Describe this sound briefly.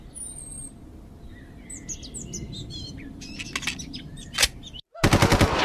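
Morning birdsong ambience, birds chirping over a steady outdoor background.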